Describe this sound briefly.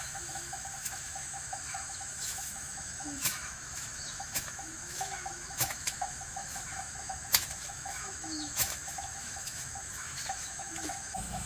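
Insects chirring steadily in a continuous chorus, with scattered faint clicks and knocks.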